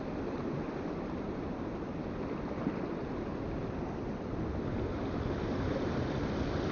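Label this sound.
river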